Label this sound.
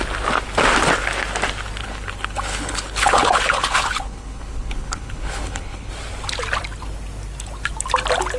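fish splashing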